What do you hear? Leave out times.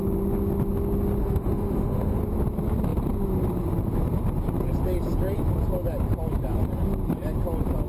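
Lamborghini Gallardo's V10 engine heard from inside the cabin on track.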